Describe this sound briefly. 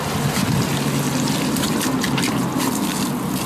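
Water from a garden hose spraying upward in a jet and splattering onto the grass, a steady hiss, with a few sharp clicks scattered through it.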